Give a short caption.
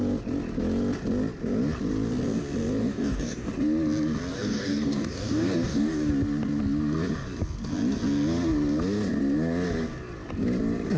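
Yamaha YZ250 two-stroke dirt bike engine being ridden hard over rough trail, its pitch rising and falling rapidly as the throttle is opened and closed again and again.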